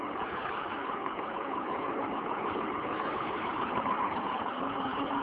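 Pickup truck engine running steadily at low speed while the truck slowly tows a boat on its trailer.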